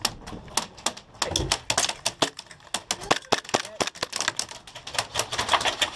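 Airsoft guns firing: many sharp cracks and clicks in irregular, rapid runs, including the player's KWA MP9 gas blowback pistol.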